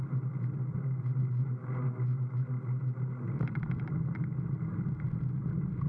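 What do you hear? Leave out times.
Mountain bike climbing, heard through an action camera's mic.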